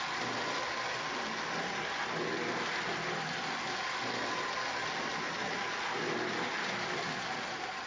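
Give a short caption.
O27 toy electric train, a 70-ton diesel pulling a tank car and a caboose, running laps on a small oval of tinplate track: a steady motor whir with the wheels clattering over the rails.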